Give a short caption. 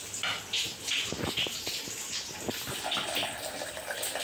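Water running from the tap of a plastic water container into a metal pot of rice, filling it with clean rinse water.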